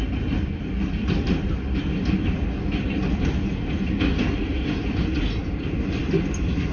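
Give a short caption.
Train heard from on board as it crosses a steel truss bridge: a loud, steady running rumble of the carriage on the rails.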